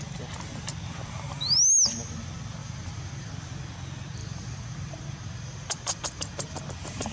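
A single high whistled animal call about two seconds in, rising and then falling in pitch and lasting under half a second. From about six seconds in it is followed by a run of sharp clicks, about five a second, over a steady low hum.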